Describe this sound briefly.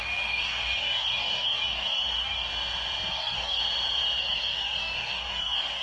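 Feedback from Fisher-Price baby monitors, the receivers and transmitters moving against each other: several high steady feedback tones over a constant hiss, the tones drifting slowly in pitch.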